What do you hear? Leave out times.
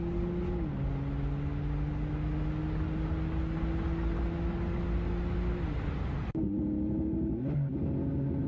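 Ferrari F40's twin-turbo V8 revving up and down with tyre squeal as the car spins donuts.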